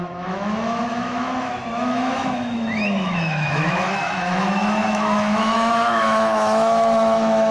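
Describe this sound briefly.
Rally car engine approaching at speed and passing close by, revving up and dropping back repeatedly through gear changes.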